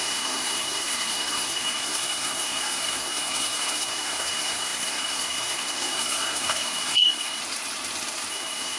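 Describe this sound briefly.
Tomato, onion and green chili sauce simmering in a wok with tinned tuna tipped in, a steady bubbling hiss.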